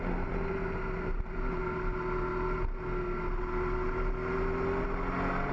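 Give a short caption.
Onboard sound of a stock Triumph Daytona 675's three-cylinder engine running at speed on track, with wind rush. The engine note slowly rises and falls with the throttle through the corners.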